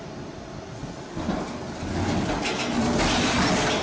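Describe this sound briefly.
Doosan crawler excavator labouring as its bucket pries and lifts a huge stone block, with a rumbling grind of rock scraping on rock and on the steel bucket.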